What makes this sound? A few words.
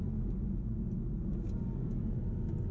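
car engine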